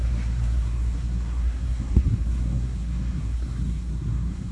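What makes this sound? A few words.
engine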